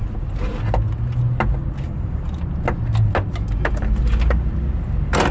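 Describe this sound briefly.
A small 12 mm wrench clicking and tapping on metal as a very tight bolt on an engine's coolant connecting pipe is worked loose.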